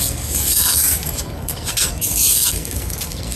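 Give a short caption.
Plastic-bristled broom sweeping dry leaves across tiled pavement.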